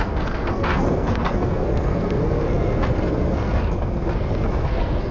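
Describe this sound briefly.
Wind buffeting the microphone of a bicycle-mounted GoPro riding at about 20 to 35 mph: a loud, steady low rumble with no let-up.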